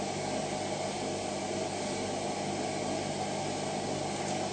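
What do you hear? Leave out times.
Steady low hum of room background noise.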